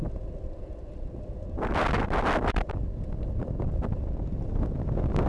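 Wind buffeting the microphone of a bicycle-mounted camera while riding, a loud low rumble that surges in a stronger gust a little over one and a half seconds in, with scattered light clicks.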